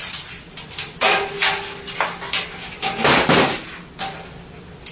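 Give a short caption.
Irregular clunks, clicks and rattles of hand work on a stripped fluorescent light fixture: the removed ballast being moved and set down and loose wires and tools knocking on the sheet-metal fixture.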